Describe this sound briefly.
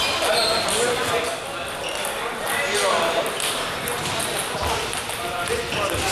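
Table tennis balls clicking sharply off paddles and tables in short taps, amid people talking in a large, echoing sports hall.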